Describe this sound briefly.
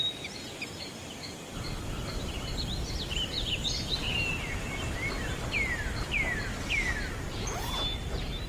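Birds chirping and calling.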